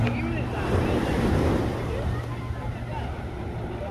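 Beach surf: small waves washing onto the shore, with distant voices of people in the water and wind on the microphone. A low hum fades about two seconds in.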